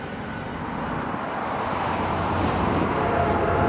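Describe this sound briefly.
EMD diesel freight locomotives running, an engine rumble under a steady high whine.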